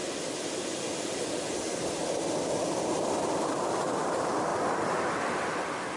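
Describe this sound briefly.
Ocean surf breaking on a beach.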